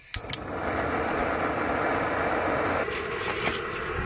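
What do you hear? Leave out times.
Jetboil canister gas stove burner lit and hissing steadily while it heats water, with crinkling packaging and clattering handling noises over it.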